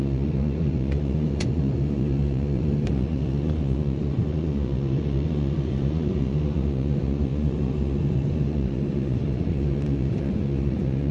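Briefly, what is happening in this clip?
Passenger airliner cabin in flight: steady low engine and airflow noise.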